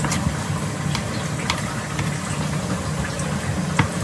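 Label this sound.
knife and cutting board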